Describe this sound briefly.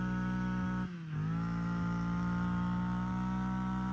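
Echo (Kioritz) 23cc two-stroke brush cutter engine revved up to full throttle and held high, with two short dips in pitch.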